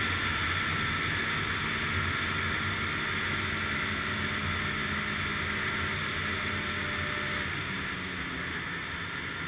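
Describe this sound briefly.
Ski-Doo snowmobile engine running under way on a trail.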